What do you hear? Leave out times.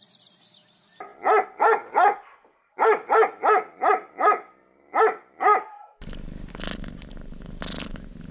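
A run of different animal sounds, one after another and cut short.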